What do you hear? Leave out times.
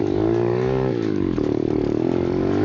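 Pit bike engine, heard from on board while riding: it pulls at a steady pitch.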